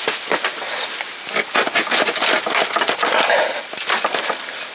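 Thin soldered sheet-tin lid of a sealed surplus ammo can being peeled back and torn: irregular crinkling, scraping and sharp metallic clicks.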